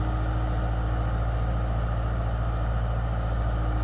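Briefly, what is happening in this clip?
2008 Bobcat S175 skid steer's four-cylinder diesel engine running steadily while the loader works.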